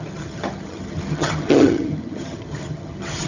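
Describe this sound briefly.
Grappling on foam mats: cotton gis rustling and bodies shifting, with a few dull thuds as a body hits the mat.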